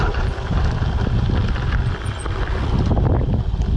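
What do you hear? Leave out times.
Wind buffeting an action camera's microphone over the rolling noise and jolts of a Giant TCX gravel bike riding a dirt trail.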